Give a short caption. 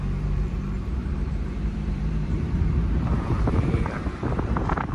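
Maruti Zen car driving on a hill road, heard from inside the cabin.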